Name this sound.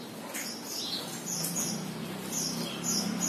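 bird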